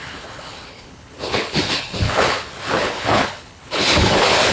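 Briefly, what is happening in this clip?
A karate gi swishing and snapping and bare feet moving on the floor during the quick blocks and strikes of a Shotokan kata, in groups of a few sharp movements with short quiet pauses between them.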